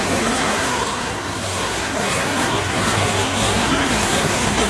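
Freight train of covered hopper cars rolling past close by: a steady rumble of steel wheels on the rails.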